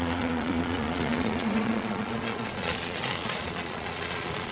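Steak fat sizzling and crackling on a hot propane cooker, with a couple of short sharp clicks about two and a half seconds in.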